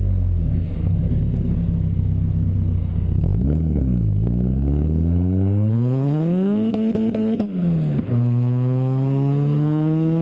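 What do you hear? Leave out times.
Renault Clio 172's 2.0-litre four-cylinder heard through a decat and unsilenced KTEC exhaust, close to the tailpipe, as the car drives.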